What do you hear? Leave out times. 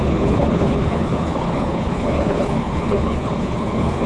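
Interior running noise of a Kawasaki Heavy Industries C151 metro train under way.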